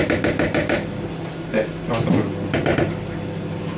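Plastic kitchenware clicking and knocking: a quick run of about eight sharp clicks in the first second, then a few scattered knocks, as a small utensil works against a plastic container.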